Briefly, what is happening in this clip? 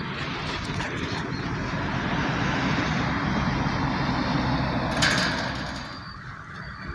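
A road vehicle passing by.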